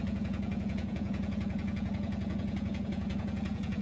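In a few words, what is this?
oil expeller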